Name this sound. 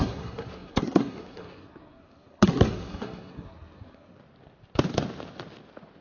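fireworks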